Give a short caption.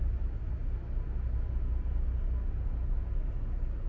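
Steady low rumble of a large ferry's engines and machinery, heard inside the ship's passenger area. A few faint clicks sit on top of it.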